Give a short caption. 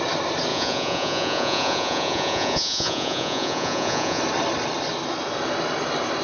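Vacuum cleaner running steadily with its hose open, drawing in dust as a soft-bristle detailing brush is swept over a car's centre-console buttons and trim.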